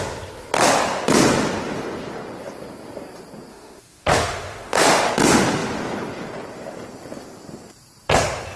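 Boomwow 7" Quadzilla consumer firework canister shells going off: three groups of three sharp bangs about four seconds apart, each bang with a long fading echo.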